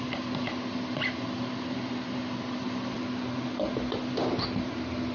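Light clicks and knocks as a mixer-grinder's steel jar is handled and its plastic lid fitted on, over a steady low electric hum.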